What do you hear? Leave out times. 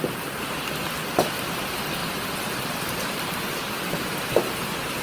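Heavy rain falling steadily, with a few sharp taps standing out.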